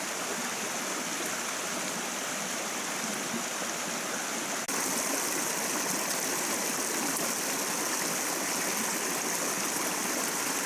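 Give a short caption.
Rocky forest stream running over small cascades.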